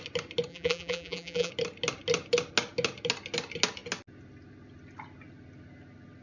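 Eggs being beaten by hand in a plastic jug, the utensil clicking against the sides about five strokes a second; it cuts off suddenly about four seconds in.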